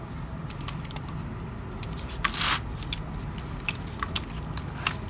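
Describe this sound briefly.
C.H. Hanson self-adjusting locking long-reach C-clamp worked by hand: irregular sharp metallic clicks and snaps as its locking handle is squeezed shut and released, clamping and unclamping blocks of wood.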